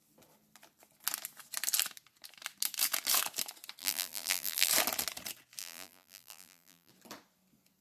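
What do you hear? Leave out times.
Wrapper of a Stadium Club Chrome baseball card pack being torn open and crinkled in the hands.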